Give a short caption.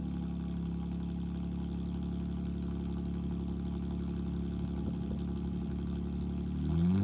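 2014 Jeep Wrangler JK's exhaust running with the muffler removed, idling steadily just after a cold start.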